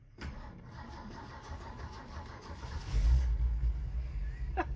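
A 1967 Ford F250's inline-six engine being cranked on the starter with the choke pulled, catching about three seconds in and running, much louder and deeper once it fires.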